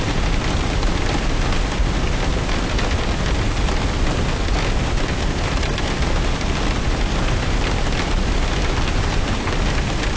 Kazitiškis, Lithuania, in the car in the rain
trapped in the car with lonely fly..rain and forest outside